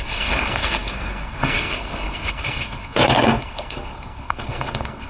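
Small machined metal kit parts handled on a workbench: light rubbing and scraping, then a sharp metallic clink with brief ringing about three seconds in as the metal pieces knock together or are set down, followed by a couple of faint ticks.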